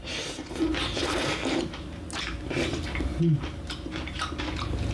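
Close-miked slurping of cold bibim noodles for about a second and a half, followed by chewing and chopsticks clicking against ceramic plates.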